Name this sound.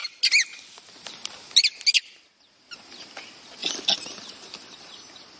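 monkey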